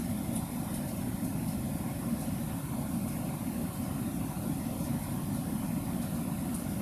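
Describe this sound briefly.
Steady, unbroken low rumble of background noise with a faint high hiss over it, and no distinct events.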